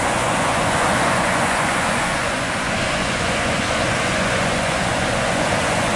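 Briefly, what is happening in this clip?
Ocean surf breaking and washing up a sandy beach.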